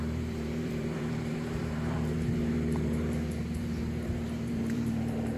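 A motor running with a steady hum that holds several constant low pitches.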